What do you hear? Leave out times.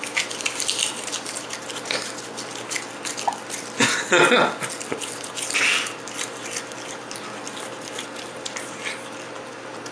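A cat biting and chewing on seaweed held in its paws: scattered small clicks of chewing.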